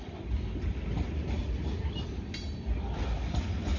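Hopper cars of a gravel train rolling past, a steady rumble of wheels on the rails, with a brief high-pitched squeal about two and a half seconds in.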